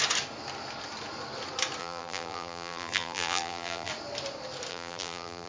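Metal spoon scraping and tapping in short, scattered strokes as batter is spread over parchment paper on a baking tray. A faint siren glides slowly down in pitch in the background.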